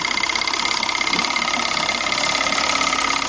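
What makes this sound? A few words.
outboard motor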